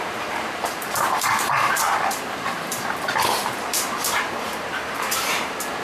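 Two dogs, a Labrador retriever and a smaller dog, play-fighting and giving short growls, yips and barks in scattered bursts.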